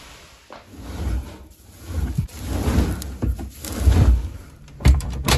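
Fabric rustling and muffled bumps as an armful of curtains and laundry is handled, then two sharp clacks close together near the end.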